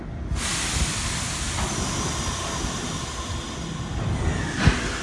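Sudden hiss of compressed air venting from a stationary Nagano Electric Railway 3500-series electric train just before it departs. The hiss starts abruptly about half a second in, eases a little after about four seconds, and a sharp click comes near the end.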